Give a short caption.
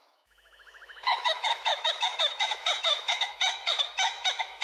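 Common pheasant (Phasianus colchicus) calling.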